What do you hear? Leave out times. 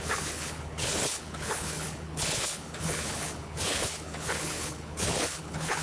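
Lemon packing-line machinery running.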